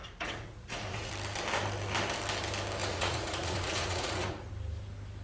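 Manual metal arc (stick) welding electrode on steel: a few sharp clicks as the arc is struck, then the arc crackles and spits steadily for about three and a half seconds while tack welding the end of a corner joint, and cuts off.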